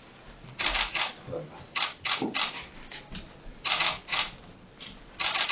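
Camera shutters firing in rapid bursts of continuous shooting, four bursts of clicks each about half a second long.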